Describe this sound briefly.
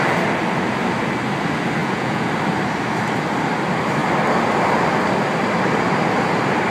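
Cabin noise inside a 521-series electric train running along the line: a steady rumble and rush of wheels and air.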